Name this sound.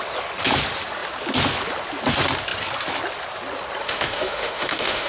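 rain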